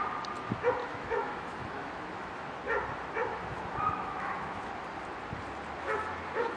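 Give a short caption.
Belgian shepherd barking at a decoy it is jumping up against: short sharp barks in runs of two or three.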